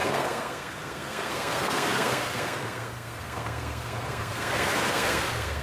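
Sea waves washing in slow surges, swelling three times, over a low steady hum.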